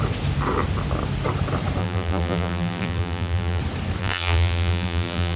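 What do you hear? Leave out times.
Small scissors snipping through the rubber tip of a slime-filled balloon.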